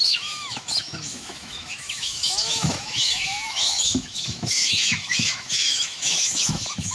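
Macaque monkeys squealing with many short calls that rise and fall in pitch, over a jumble of rustling paper and dry straw that is loudest around the middle.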